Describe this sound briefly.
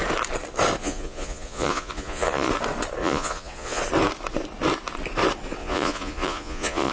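Ice blocks coated in matcha powder being bitten and chewed: continuous loud crunching, a rapid run of sharp cracks with no pauses.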